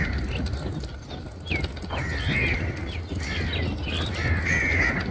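A bird calling again and again outdoors: about five short, faint calls, roughly one every second.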